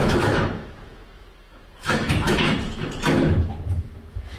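Metal-framed glass door being moved by a wolf-like dog: a few faint rattling knocks, a pause, then more rattling with a sharper knock about three seconds in.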